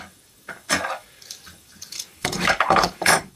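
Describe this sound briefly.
Metal and wooden hand tools (a fret saw, bar clamps, a file, a hand-crank drill) being set down one by one on a workbench.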